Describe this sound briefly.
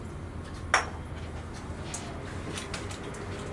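Glass bottles and a drinking glass being handled, giving several short, sharp clinks and taps.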